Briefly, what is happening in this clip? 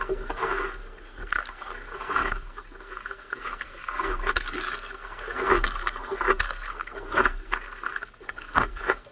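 Sea water sloshing and splashing against a surfboard as a surfer paddles and rides a small wave.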